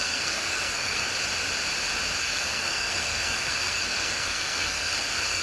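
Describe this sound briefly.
Tumalo Creek spilling over a small waterfall and rapids: a steady, unbroken rush of water.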